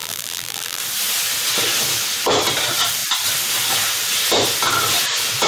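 Char kway teow noodles and bean sprouts sizzling in a hot wok while a metal wok spatula stirs and tosses them, with a few sharper scrapes of the spatula against the wok in the second half.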